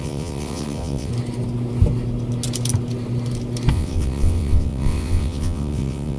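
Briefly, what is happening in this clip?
Small metal and plastic carburetor parts being handled and fitted by hand.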